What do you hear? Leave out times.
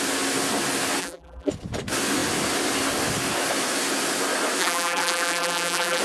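Pressure washer running, its jet spraying onto a lawnmower's plastic deck: a steady hiss with a steady hum underneath.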